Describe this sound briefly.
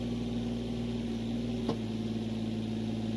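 Tractor engine running at a steady speed, its note wavering slightly, with a few short knocks.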